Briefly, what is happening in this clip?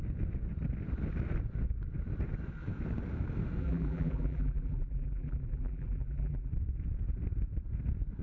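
Honda CB500 parallel-twin engine running at speed, heavily buffeted by wind noise on the microphone.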